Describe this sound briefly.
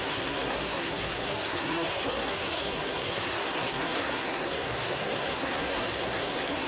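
Freight cars (covered hoppers and tank cars) rolling past close by: a steady, loud noise of steel wheels running on the rails.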